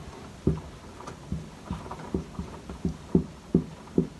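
Dry-erase marker writing on a whiteboard: a run of short, uneven strokes, a few a second, as letters are written.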